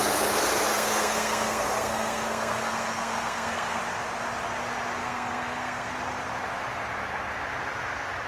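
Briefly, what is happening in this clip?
Boeing 787-9's two GE GEnx-1B turbofans at takeoff power during the takeoff roll, a continuous jet roar with a hissing high end.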